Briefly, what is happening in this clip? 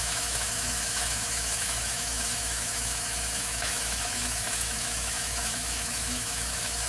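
Bacon and collard greens sizzling steadily in a cast iron skillet.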